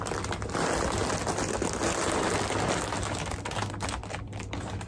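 Tissue paper crinkling and rustling in irregular handfuls as a package is unwrapped, loudest about one and two seconds in and thinning out near the end.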